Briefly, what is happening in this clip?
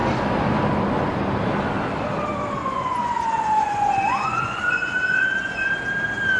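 Road traffic noise.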